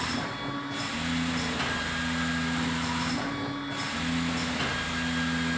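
Brapack SPK 250 stick-pack packaging machine running: a steady mechanical hum with a cycle that repeats about every three seconds.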